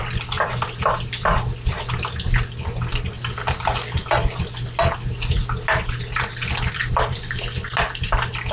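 Crumbled tofu sizzling as it fries in butter in a frying pan, stirred and scraped around by a wooden spoon, with frequent irregular knocks of the spoon against the pan.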